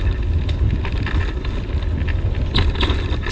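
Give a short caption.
Wind buffeting the microphone while riding a bicycle: a steady low rumble, broken by many short rattling noises.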